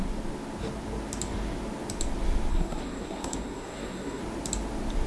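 Computer mouse button clicking: about six short, sharp clicks at irregular intervals, several heard as a quick double press-and-release, over a faint low hum.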